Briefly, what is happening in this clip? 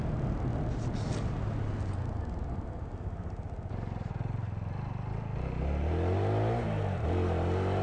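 TVS Apache RTR 160 4V's single-cylinder engine pulling the motorcycle along, over the rush of wind on a helmet-mounted camera.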